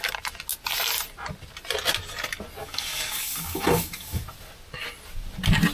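Hands working with parts and tools: scattered small clicks and light rustling, with a sharper knock about three and a half seconds in and a few more knocks near the end.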